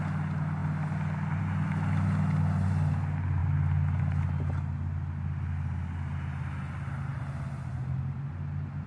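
A vehicle engine idling steadily close by: a low, even hum with a hiss above it.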